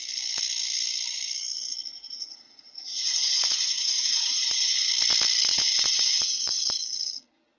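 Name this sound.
wood lathe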